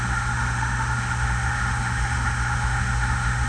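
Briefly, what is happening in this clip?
Hunter low-profile ceiling fan running, its motor giving a steady low hum.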